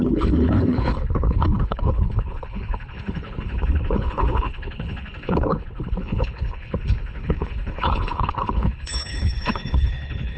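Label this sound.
water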